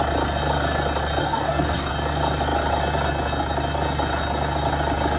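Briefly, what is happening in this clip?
Truck-mounted borewell drilling rig running steadily while it drills, its engine and air-flushing system blowing wet cuttings out of the hole. A constant dense mechanical noise with a low drone and a regular pulsing beat.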